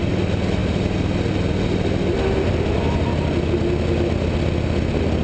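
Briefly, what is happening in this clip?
Harley-Davidson motorcycle's V-twin engine running steadily at highway cruising speed, heard with wind and road noise.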